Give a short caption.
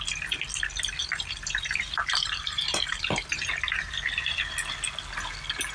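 Pork belly frying in hot oil in a nonstick frying pan, the fat sizzling with dense fine crackles and pops.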